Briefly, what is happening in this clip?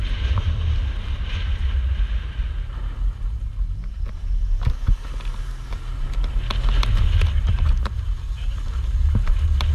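Turbocharged Chrysler PT Cruiser's engine revving as the car spins donuts on a dirt field, its note rising and falling, with the tyres spinning and throwing dirt.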